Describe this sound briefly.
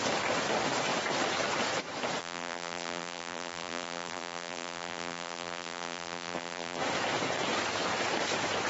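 Steady, even hiss with a fine crackle, like rain, from a looped background noise track.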